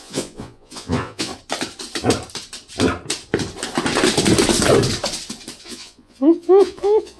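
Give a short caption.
Pet dogs barking and whining, excited over a ball.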